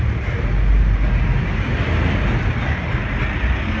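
Steady low rumble of a truck's engine running, with street noise around it.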